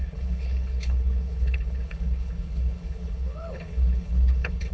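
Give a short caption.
Steady low rumble of a sport-fishing boat's engine running, with a faint steady hum above it.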